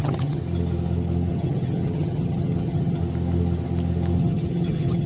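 Pickup truck's engine idling steadily, heard close at the tailpipe as an even exhaust note, with a few light clicks about the start.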